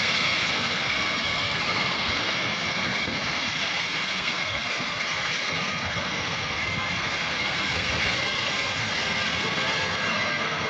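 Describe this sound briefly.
Flood-swollen river in full spate: a loud, steady roar of rushing water with no separate crash standing out.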